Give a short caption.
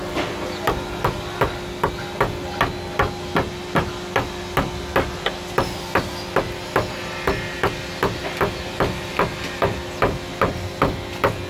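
Wood-carving chisel being struck repeatedly to cut a design into wood.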